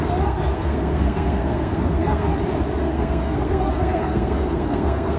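Interior ride noise of an R68A subway car in motion: a steady low rumble of wheels on rail, with a few light clicks.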